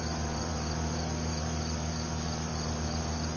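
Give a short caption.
Outdoor insect chorus of crickets.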